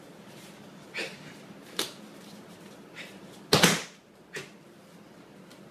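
A person thrown in a jujutsu throw lands in a breakfall on a padded mat: one heavy thud about three and a half seconds in, the loudest sound, after a few quieter short sharp sounds.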